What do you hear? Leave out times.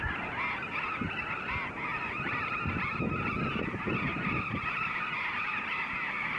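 A colony of burrowing parrots calling continuously, many birds at once making a steady chorus of harsh calls.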